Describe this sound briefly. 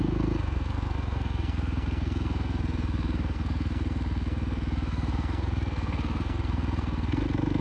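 Dirt bike engine running under throttle on the trail.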